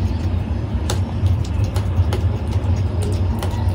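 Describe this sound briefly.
A metal fork clicking and scraping against a steel plate while scooping macaroni, with chewing mouth sounds, as scattered short clicks over a steady low hum.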